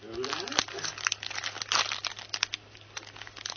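Clear plastic sticker bag crinkling and crackling in irregular bursts as it is handled.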